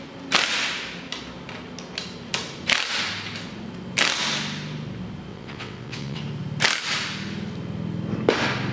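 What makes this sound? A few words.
cordless drill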